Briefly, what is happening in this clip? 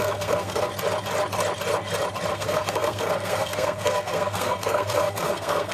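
Aluminium meat grinder running steadily with a constant hum, grinding Oreo cookies into crumbs with a rasping, rubbing texture.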